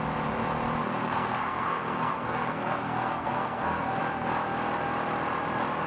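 Side-by-side utility vehicle's engine running steadily as it drives, a constant drone with a faint whine over it.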